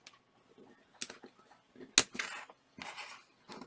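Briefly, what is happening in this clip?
Small metal clicks and scrapes as the welded metal tabs are worked off a CR2032 lithium coin cell. There are a few sharp clicks.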